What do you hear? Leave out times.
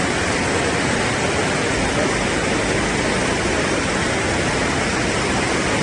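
Muddy floodwater from a landslide rushing in a torrent: a steady, even rush of water.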